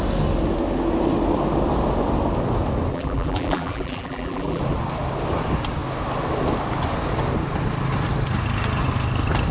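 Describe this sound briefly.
Rushing wind and tyre rumble from a downhill mountain bike ridden fast on city asphalt.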